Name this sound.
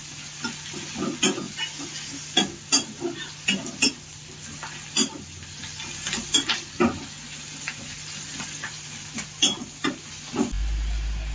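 frying onions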